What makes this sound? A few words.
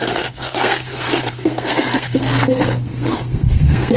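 footsteps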